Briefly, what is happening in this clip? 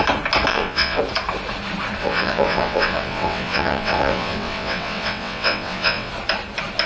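Y-axis handwheel of a mini mill's cross-slide table being cranked steadily, driving the table along its lead screw, heard as a continuous stream of irregular metallic clicks and ticks over a faint steady hum.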